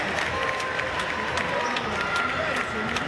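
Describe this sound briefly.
Crowd voices in a sports hall.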